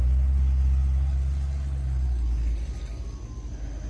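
A vintage 1930s-style car's engine running as it rolls slowly past close by: a steady low rumble that drops away about two and a half seconds in.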